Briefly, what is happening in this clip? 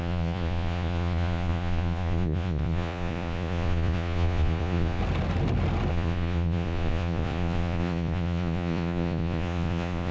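Rain falling on a car's roof and windshield, heard from inside the cabin as a steady patter with scattered drop hits, over the low rumble of the car driving on a wet road.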